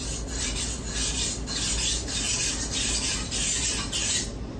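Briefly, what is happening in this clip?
Kitchen knife blade scraping back and forth across a wet whetstone in a steady run of quick strokes, sharpening one side of the edge.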